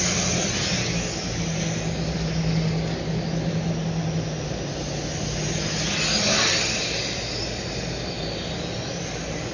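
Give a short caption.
MJX X600 hexacopter's motors and propellers humming in flight.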